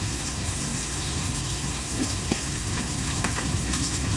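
Onion, ginger and garlic sautéing in oil in a pan, a steady sizzle with scattered small crackles.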